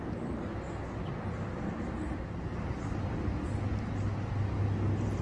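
A low, steady engine hum that grows louder over the last two seconds.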